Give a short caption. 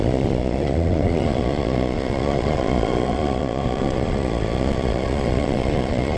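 Motorcycle riding heard from a helmet-mounted camera: heavy wind rush over the microphone, with the Yamaha FZR600R's inline-four engine underneath, its pitch rising and falling with throttle and gear changes.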